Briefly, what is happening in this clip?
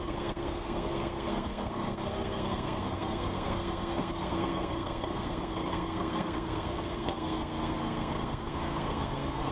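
Exhaust of a 1995 Ford F150's 302 V8 while driving. The engine note holds steady and shifts in pitch several times, over tyre and wind noise.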